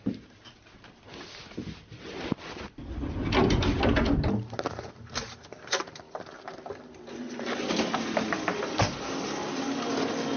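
Footsteps in sandals across a wood floor and then concrete, with a door opening and closing and a cardboard box being handled, making a run of clicks and knocks. Near the end a steady mechanical hum starts with a sharp clunk, a garage door opener starting to raise the door.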